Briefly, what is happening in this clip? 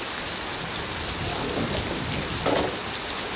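Heavy rain falling steadily. Bamboo poles knock now and then as they are handled.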